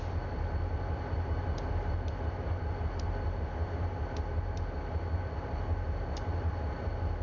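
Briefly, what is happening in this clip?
Freight train rolling past: a steady heavy rumble with a faint steady whine and repeated short clicks of wheels over rail joints.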